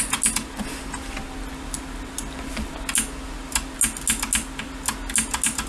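Computer keyboard arrow keys clacking as they are tapped one press at a time: a few taps at the start, a pause of about two seconds, then a quicker run of taps through the second half.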